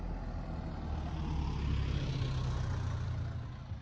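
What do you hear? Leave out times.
A van driving past.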